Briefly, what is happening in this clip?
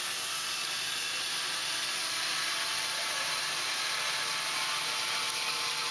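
2000 Marvel-Spartan automatic horizontal bandsaw running steadily, its band blade sawing through a wooden block with a continuous hiss over the hum of the machine.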